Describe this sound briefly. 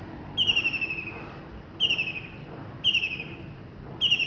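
A white-throated kingfisher calling loudly.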